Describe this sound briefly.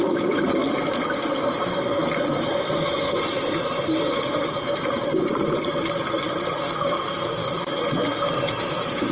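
Scuba diver breathing through a regulator underwater.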